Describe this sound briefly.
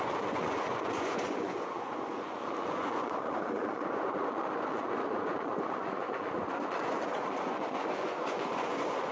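Express passenger train running at speed, heard from on board: a steady rolling rumble with wheels clicking over rail joints now and then.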